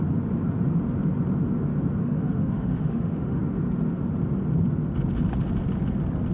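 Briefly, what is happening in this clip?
A car driving along at steady speed, with a continuous low rumble of engine and tyre noise.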